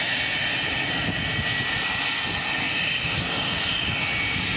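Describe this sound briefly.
Boeing 727's three Pratt & Whitney JT8D jet engines running as it lines up and starts its takeoff roll.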